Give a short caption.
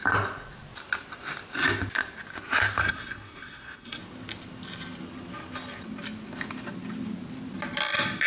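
Hands assembling a speaker crossover on a plywood board: scattered clicks, taps and short scrapes as copper inductor coils are set in place and fastened with zip ties.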